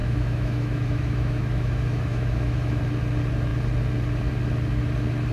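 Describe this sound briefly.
A steady low mechanical hum with a fainter higher tone over it, holding an even level throughout.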